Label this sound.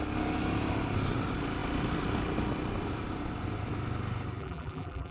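motorcycle engine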